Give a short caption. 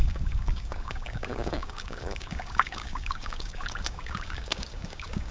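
Fish thrashing in shallow muddy water: a steady run of irregular wet splashes and slaps.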